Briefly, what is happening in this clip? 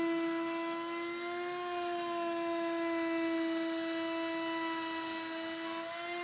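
Electric trim router running with a high steady whine while routing a groove along a laminate-faced door panel.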